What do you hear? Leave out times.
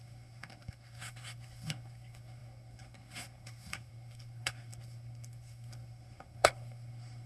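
A plastic tire-installation tool and hands levering a Tannus solid foam tire over a bicycle rim: scattered scratches, rubs and clicks.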